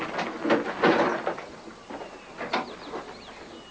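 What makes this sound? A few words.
stretcher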